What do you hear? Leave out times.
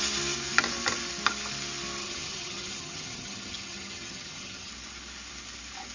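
Egg-and-bread sandwich frying in a nonstick pan: a steady sizzle that slowly fades.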